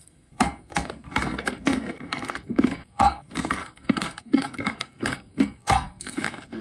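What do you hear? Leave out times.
Close-miked chewing of hard lumps of chalk.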